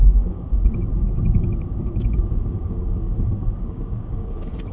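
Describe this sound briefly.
Low, steady rumble of a car's engine and tyre noise heard from inside the moving car.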